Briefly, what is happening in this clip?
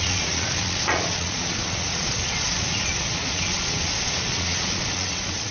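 Ground beef slider patties and diced onions sizzling steadily on a Blackstone flat-top griddle, with a few brief crackles.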